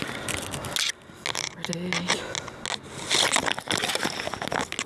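Scattered light clicks and rustles of a plastic bubble wand and bottle being handled, with a short rush of breath blowing bubbles about three and a half seconds in.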